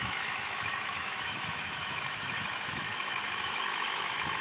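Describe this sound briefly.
Universal 640 DTC tractor's four-cylinder diesel engine running steadily while ploughing, with scattered low thumps.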